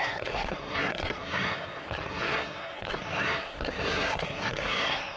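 A string of handgun shots fired at steel plate targets: about nine shots over five seconds, unevenly spaced, some in quick pairs. Some hits leave a brief metallic ring from the steel.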